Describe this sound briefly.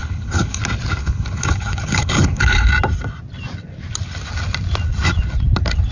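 Rope rubbing and scraping against green bamboo poles as lashings are wrapped and pulled tight, with small clicks of the poles being handled.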